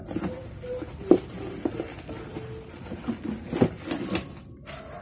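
Plastic packaging rustling and crinkling as circular-saw parts are unwrapped from their box, with a couple of sharper knocks along the way.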